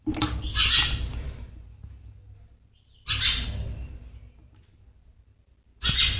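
Water splashing three times in a shallow basin as the fish thrash. Each splash starts suddenly and fades over about a second.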